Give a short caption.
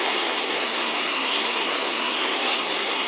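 A long JR Freight container train rolling past at speed, its flat wagons' wheels running on the rails with a steady, even rumble and rattle.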